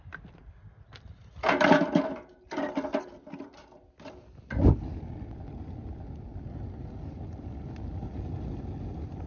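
Split firewood logs clattering into a steel fire stove, twice with a ringing metallic clatter, then a sharp knock about four and a half seconds in. After that a wood fire burns steadily in the stove with a low rushing sound.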